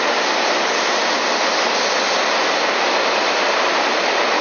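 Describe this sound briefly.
E5 series Shinkansen pulling out of the station and gathering speed.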